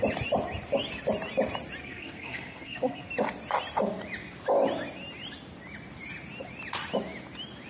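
Broody hen clucking in short low notes, about three a second at first and then more sparsely, with one longer, louder call about four and a half seconds in. Under it, the thin high peeping of newly hatched peachicks. A sharp click comes about six and a half seconds in.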